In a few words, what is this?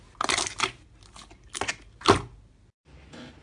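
slime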